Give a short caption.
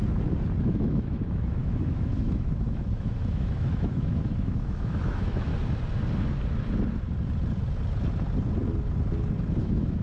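A Nissan Patrol 4WD driving along: a loud, steady rumble of wind buffeting the microphone over tyre and engine noise.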